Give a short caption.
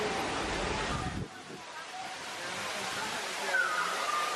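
Steady rushing of flowing water with the indistinct chatter of other people.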